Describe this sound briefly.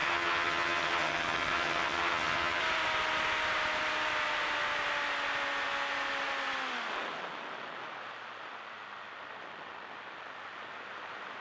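Electric motor and propeller of a HobbyZone Super Cub RC plane running with a steady whine over loud wind rush on the onboard camera.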